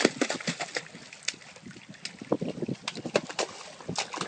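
A hooked stingray thrashing at the surface, splashing the water in a rapid, irregular run of splashes.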